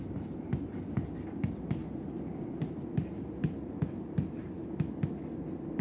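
Chalk writing on a chalkboard: an irregular run of sharp taps and short scratches as the letters are written.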